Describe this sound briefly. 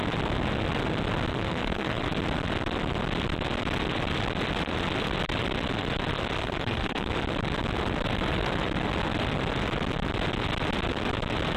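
Steady, loud rushing of air over the onboard camera of a Sky Surfer RC motor glider in flight.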